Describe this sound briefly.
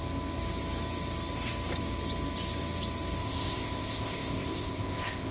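Egg incubator running with a steady hum.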